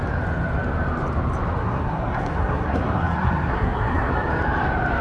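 Emergency-vehicle siren wailing, its pitch slowly rising and falling, over a steady rumble of street noise.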